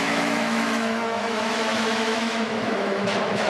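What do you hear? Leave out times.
Race-prepared hatchback's engine running hard at high revs as the car drives past through a cone slalom, its pitch shifting up and down.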